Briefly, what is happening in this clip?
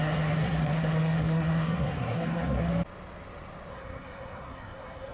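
Wildland grass fire truck's siren on wail.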